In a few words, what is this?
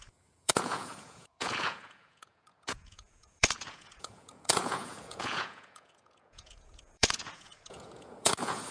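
shotgun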